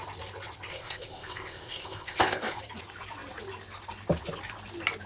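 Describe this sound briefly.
Wheat-flour biscuits deep-frying in hot oil in a pan: a steady sizzle with fine crackling throughout and a couple of sharper clicks.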